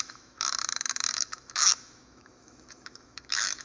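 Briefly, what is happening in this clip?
SATA 72-tooth ratchet with a socket fitted, worked back and forth by hand.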